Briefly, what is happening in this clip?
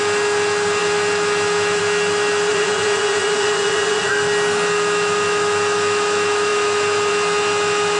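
CNC milling spindle running with a steady high whine, over the steady hiss of the cyclone-vacuum dust extraction drawing air through the hose at the cutter.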